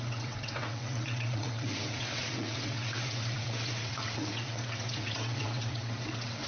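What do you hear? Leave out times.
Sambosas deep-frying in hot oil in a stainless steel pot: a steady crackling sizzle over a low hum.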